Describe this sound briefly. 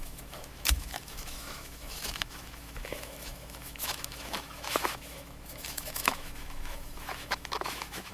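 Natural-fibre rope being wrapped and pulled tight around a tripod of wooden sticks: irregular rustles and crisp clicks of rope rubbing on bark and sticks knocking together.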